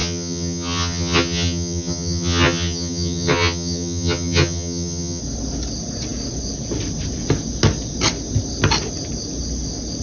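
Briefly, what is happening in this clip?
Insects trilling steadily and high-pitched in the background, with scattered light clicks and taps at irregular intervals throughout.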